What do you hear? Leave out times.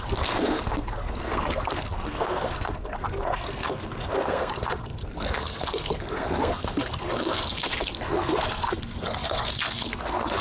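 Kayak paddle blades dipping and pulling through the water in a steady rhythm of strokes, with water splashing and dripping off the blades.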